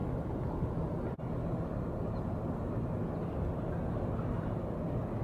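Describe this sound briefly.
Harbour ambience.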